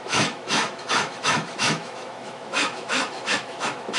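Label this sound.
rasp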